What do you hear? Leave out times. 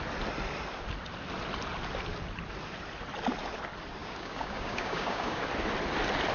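Sea waves washing against the shore: a steady wash with some wind on the microphone and a couple of faint knocks.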